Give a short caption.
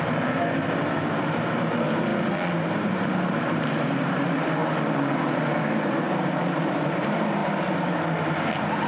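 Abarth 500 Assetto Corse race cars with 1.4-litre turbocharged four-cylinder engines running hard on track, engine pitch climbing and dropping in steps as they shift gears.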